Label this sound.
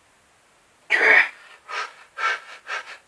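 breathing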